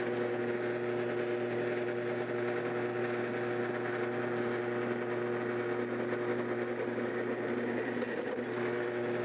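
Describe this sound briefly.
Drill press motor running steadily with a 4-pin roll crimper chucked in it, spinning down onto the mouth of a 12-gauge shotshell hull to roll crimp a slug load.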